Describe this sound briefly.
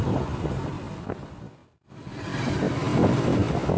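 A moving vehicle's running and road noise with wind on the microphone.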